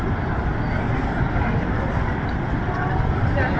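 Scattered voices of people walking by, over a steady low rumble.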